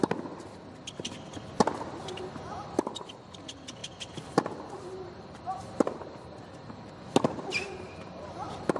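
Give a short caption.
Tennis rallies.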